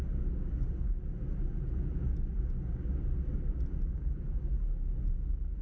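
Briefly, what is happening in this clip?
Car driving at road speed heard from inside the cabin: a steady low rumble of engine and tyre noise.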